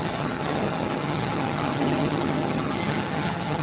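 Steady room noise in a hall during a pause: an even rumble and hiss with a faint steady hum, and a few faint low rustles.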